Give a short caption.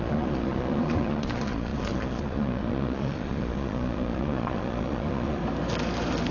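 JCB 3DX backhoe loader's diesel engine running steadily under hydraulic load while its backhoe bucket scoops gravel and soil and dumps it into a tipper truck bed.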